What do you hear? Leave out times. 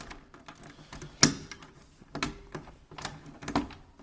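Clicks and knocks of a boat's central storage-locker lid and its fittings being handled.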